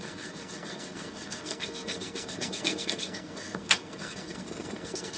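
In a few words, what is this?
rag rubbing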